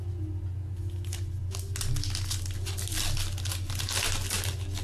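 A trading-card pack's foil wrapper being crinkled and torn open by hand. The crinkling comes in quick rustling bursts from about a second in, over a steady low hum.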